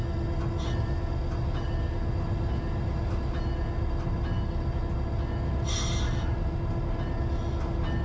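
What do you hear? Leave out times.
EMD 567 prime mover of an F7 diesel locomotive, a 16-cylinder two-stroke diesel, running steadily with a deep rumble, heard from inside the cab.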